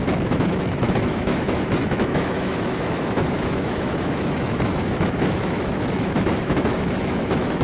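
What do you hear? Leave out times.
Engine and propeller of an open ultralight aircraft droning steadily in flight, with heavy wind buffeting the microphone.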